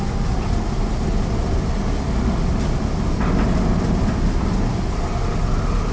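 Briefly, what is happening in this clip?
Steady machinery hum with a constant tone.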